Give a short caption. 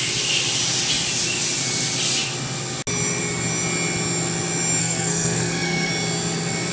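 Steady hum of a powered-up CNC machining center, made of several steady tones.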